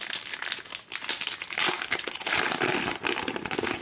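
Plastic wrapper of a Donruss trading-card pack crinkling as it is torn open and handled to get the cards out, loudest a little past halfway.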